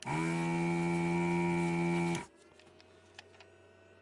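Vacuum pump of a Katsu ZD-8915 desoldering station running as the trigger is pulled, sucking molten solder off a joint through the heated nozzle. It is a steady loud motor tone with hiss that stops abruptly about two and a half seconds in, leaving a faint mains hum.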